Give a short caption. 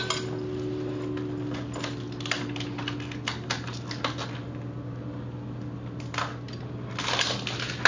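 Metal paramotor frame tubes and fittings clinking and knocking together as they are handled and fitted, in irregular clatters, over a steady low hum.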